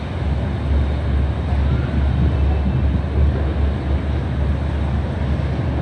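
Steady low rumble of a high-speed catamaran ferry's engines as it manoeuvres, churning up wash, with wind buffeting the microphone.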